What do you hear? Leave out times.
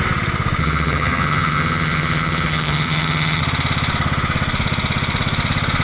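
Cub Cadet XT1 lawn tractor engine running steadily under load while its front blade pushes heavy snow.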